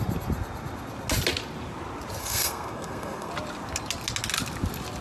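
BB gun firing: a sharp shot about a second in with a second crack right after it, then a short hiss, a quick run of small clicks, and another sharp shot at the very end.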